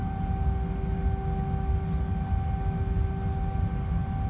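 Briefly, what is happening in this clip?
Airbus A320ceo taxiing with its engines at idle, heard inside the cabin.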